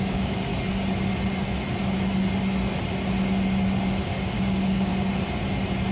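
Steady cabin hum inside a Boeing 777-300ER during pushback, before its engines are started, with a constant low tone running through it.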